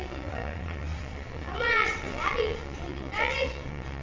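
High-pitched children's voices calling out without clear words, loudest about halfway through and again near the end, over a low steady hum.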